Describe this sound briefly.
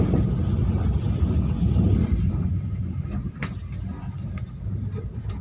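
Red Arrow passenger carriage running at speed, heard from inside.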